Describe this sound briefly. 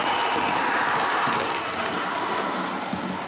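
Bachmann Class 37 model diesel locomotive running on the layout: the steady whir of its electric motor and wheels rolling on the rails.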